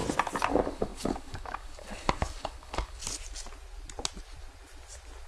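Handling and movement noises: scattered light knocks, clicks and rustles as equipment is fetched and set out.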